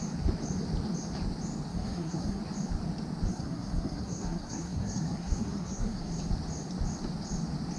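An insect chirping: a steady series of short high chirps, about two to three a second, over low background noise.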